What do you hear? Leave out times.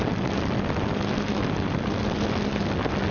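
A multirotor drone's motors and propellers humming steadily in flight, with heavy wind buffeting its on-board camera microphone.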